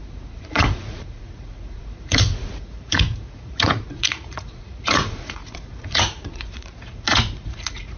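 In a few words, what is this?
slime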